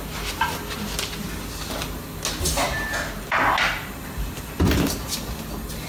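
A few brief knocks and clatters over a faint background, the loudest a dull thump about five seconds in.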